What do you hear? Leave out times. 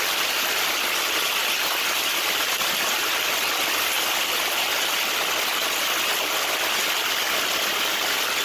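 Steady splashing and rushing of water in a shallow tank densely crowded with small desi magur (walking catfish) churning the surface.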